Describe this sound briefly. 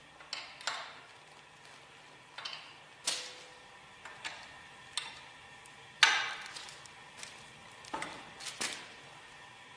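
Open-end spanner clinking on a steel hex-head screw plug as it is fitted and tightened into the separator frame: about ten sharp metal clicks and knocks at irregular intervals.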